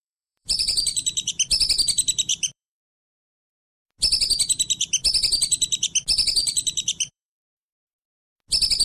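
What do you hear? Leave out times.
Whistling duck (belibis) calling in bouts of quick, high, repeated falling whistles, a run of several notes at a time, each bout cut off sharply into silence before the next.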